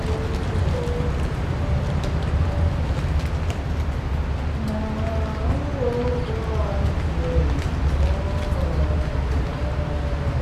觀音亭海濱公園, Magong City - In front of the temple
In front of the temple
Zoom H6+Rode NT4
Penghu County, Taiwan, 23 October